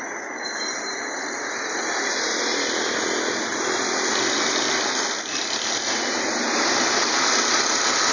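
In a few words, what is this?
background noise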